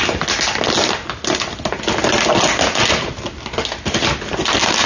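Clear plastic wrapping around a new reverse osmosis membrane filter being torn open and crinkled by hand: dense crackling that comes in spells with short lulls between them.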